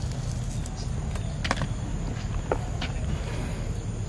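A few small sharp cracks as the charred bamboo tube of khao lam is peeled open, over a quiet rural background with faint insect chirping.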